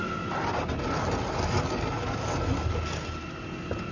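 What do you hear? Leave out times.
Garbage truck's automated side-loader arm gripping, lifting and emptying a wheeled trash cart: a hydraulic whine over the running truck engine, with sharp clunks as the cart is handled.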